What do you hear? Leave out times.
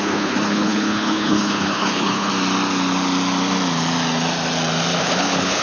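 Turbocharged Pro Stock pulling tractor's diesel engine running flat out under load, a loud steady high-revving drone whose pitch sags and recovers a few times, with a faint high whistle over it.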